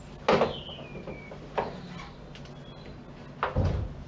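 Rover SD1 hatchback tailgate being freed from its strap and lowered: a sharp knock with a short squeak falling in pitch about half a second in, a lighter knock, then a heavier low thud near the end as the tailgate comes down.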